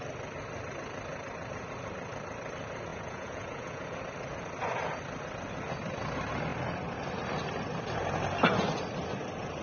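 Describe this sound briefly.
JCB 3DX backhoe loader's diesel engine running while its backhoe arm digs and loads soil, with a few sharp knocks from the bucket and arm.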